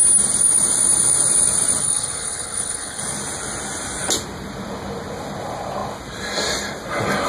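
A long draw on a rebuildable vape atomizer with a dual-wick ribbon kanthal coil: a soft airy hiss with a thin, high steady tone, loudest at the start and fading. A click about four seconds in, then a faint breathy exhale of vapor near the end.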